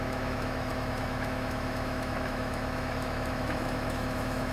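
Diesel engine of a large mobile crane running at a steady speed, a constant hum with a held tone, while the crane takes the weight of a steam locomotive.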